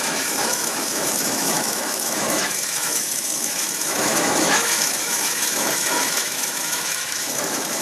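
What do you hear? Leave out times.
Donmet 132A micro gas-welding torch flame hissing steadily, with irregular crackling from the weld pool as a pinhole leak in a steel water pipe is welded up.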